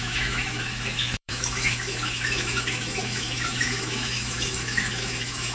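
Aquarium water trickling and bubbling steadily, with a low steady hum underneath; the sound cuts out for an instant about one and a half seconds in.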